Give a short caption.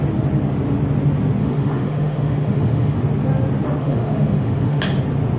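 A silicone spatula stirring a thick mix of crushed Oreo biscuits and milk in a ceramic bowl: soft scraping with a few light clicks against the bowl.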